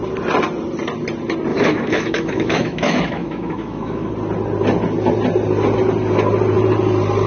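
Soil tipped from a backhoe loader's bucket into a steel tractor trolley, clods knocking and clattering in a quick run of hits over the first three seconds. Then a diesel engine runs at a steady idle, growing a little louder toward the end.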